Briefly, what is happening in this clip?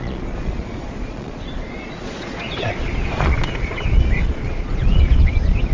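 Small birds chirping repeatedly in the background.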